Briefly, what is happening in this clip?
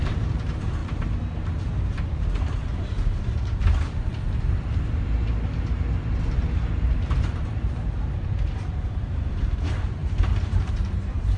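MAN 14.240 Alexander Dennis Enviro200 single-deck bus under way.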